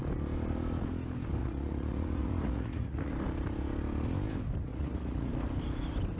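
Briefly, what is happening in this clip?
Kawasaki Bayou 300 4x4 quad's single-cylinder four-stroke engine running under way as it is ridden, the engine note rising and falling several times with the throttle.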